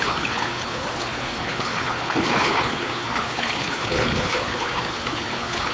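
Steady trickling and lapping of swimming-pool water, with a low hum underneath.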